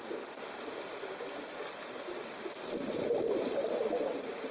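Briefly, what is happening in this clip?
A scuba diver's breathing, heard underwater.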